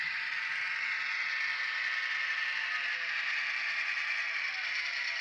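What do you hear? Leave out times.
The onboard sound system of a Broadway Limited Imports Paragon N scale SW7 diesel switcher plays a running diesel engine.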